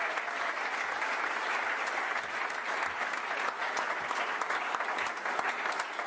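Theatre audience applauding a curtain call: dense, steady clapping from many hands.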